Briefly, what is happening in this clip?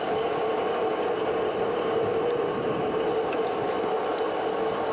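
Passenger train running into the platform close by: a rising rumble of the carriages.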